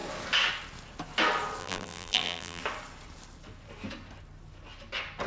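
A fire crackling and hissing, with sharp pops and bursts of hiss about once a second and a longer, louder hiss near the end.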